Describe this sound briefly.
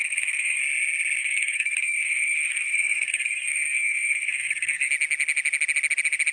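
Great Plains toads calling in a dense chorus: a continuous, shrill trill.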